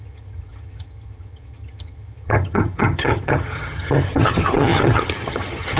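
Knocking on a door: a sudden rapid run of about five knocks starting about two seconds in, then more knocking.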